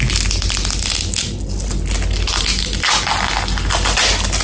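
Plastic wrapping crinkling and crackling as it is pulled and twisted off the lid of a glass pickle jar, with a few louder crackles about three and four seconds in.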